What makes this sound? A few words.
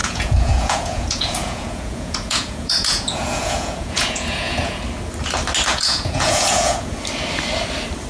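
bathtub water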